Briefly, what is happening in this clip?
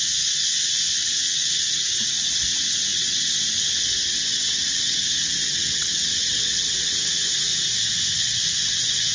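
Loud, steady, high-pitched insect chorus droning without a break.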